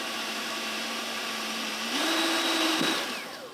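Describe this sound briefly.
Electric drill boring small holes through a mounting plate.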